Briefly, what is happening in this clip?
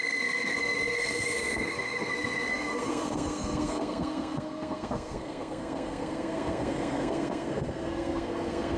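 Nankai Koya Line electric train running on its curving mountain line.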